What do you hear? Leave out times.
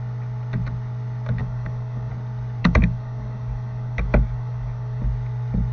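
Computer keyboard and mouse clicks in scattered bursts.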